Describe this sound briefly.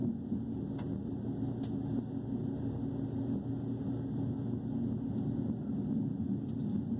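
A moving train's steady running noise heard from inside the passenger car: a low hum under a rushing rumble, with a few faint clicks.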